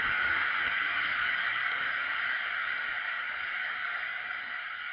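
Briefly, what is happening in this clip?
Wind rushing over a motorcycle at road speed, with the bike's engine faint underneath.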